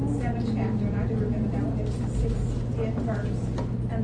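A woman's voice speaking, over a steady low electrical hum.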